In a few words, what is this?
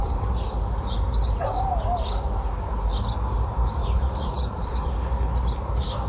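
bird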